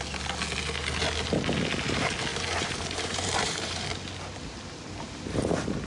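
Outdoor background noise with wind on the microphone and handling rustle from a handheld camera, with a few short steps on gravel near the end.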